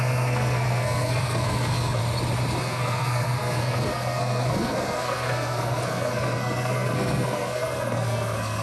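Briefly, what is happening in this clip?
Heavy diesel engine of earth-moving machinery running steadily.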